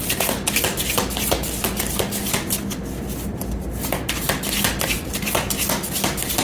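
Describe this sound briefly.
A tarot deck being shuffled by hand.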